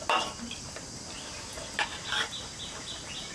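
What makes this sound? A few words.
spoon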